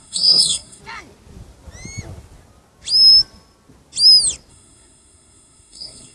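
A sheepdog handler's whistle commands steering the dog on the drive: five short, high whistle notes, most rising and then dropping at the end, with the loudest three near the start and in the middle.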